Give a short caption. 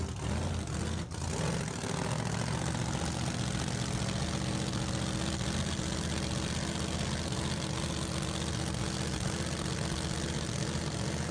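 Radial-tire drag racing car's engine idling steadily at the line.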